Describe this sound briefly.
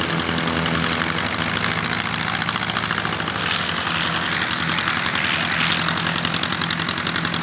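Light single-engine propeller plane's piston engine idling with a steady, even beat as the plane taxis slowly on grass.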